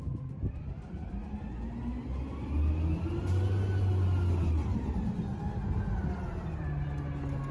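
Garbage truck's diesel engine revving up and easing off as it pulls in close, its note rising and falling and growing louder.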